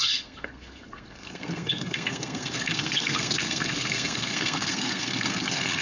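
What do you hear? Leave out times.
Hot water and boiled eggshells poured from a steel pot through a plastic colander into a sink, splashing and draining, with clinks of shell and pot.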